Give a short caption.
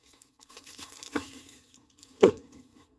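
Plastic shrink wrap being slit with a knife and peeled off a cardboard box.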